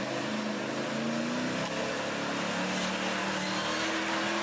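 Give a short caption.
Land Rover Discovery 1's 3.9-litre engine revving hard under load on a muddy climb.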